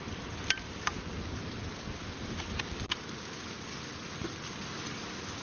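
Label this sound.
ambience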